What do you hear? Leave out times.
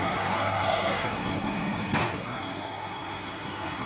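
ATC CNC router running through a tool-change move with a steady mechanical hum.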